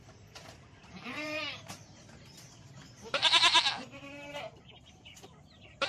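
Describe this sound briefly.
Goats bleating loudly.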